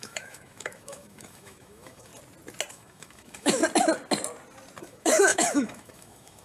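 A woman coughing: a short run of coughs about three and a half seconds in, then a second, louder bout about a second and a half later.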